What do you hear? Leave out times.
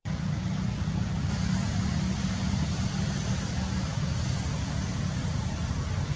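Steady low rumble with a thin hiss over it, outdoor background noise.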